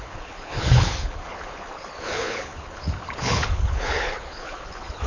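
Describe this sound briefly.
Heavy breathing from a large ape-like creature half-submerged in water.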